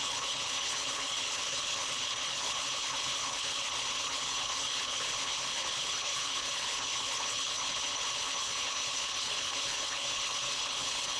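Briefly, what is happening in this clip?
Metal lathe running steadily while a parting tool is fed in to part a small turned piece off the bar stock, a constant mechanical whine of motor and gearing with the cutting noise.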